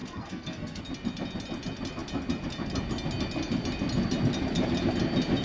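Steam locomotive JB 1236 working its train away, with a low chuffing exhaust and running gear rumble that grow louder as it approaches.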